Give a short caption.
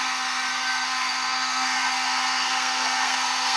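Drill Master heat gun running steadily on its high setting: a constant rush of blown air over a steady motor hum.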